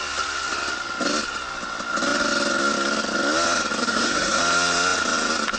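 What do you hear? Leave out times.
Two-stroke dirt bike engine being ridden hard, its pitch rising and falling as the throttle is worked, with a steady high whine underneath. The engine note drops away briefly a few times as the throttle is shut.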